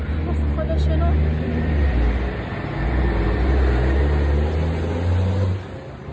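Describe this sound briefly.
A heavy road vehicle's engine running close by in street traffic.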